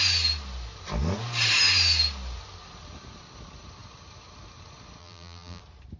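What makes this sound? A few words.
car engine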